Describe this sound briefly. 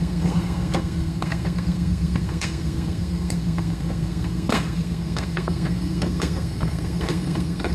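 Scattered light clicks and taps of hands fitting a metal cover plate and cable clamp back onto an electric water heater's wiring junction box.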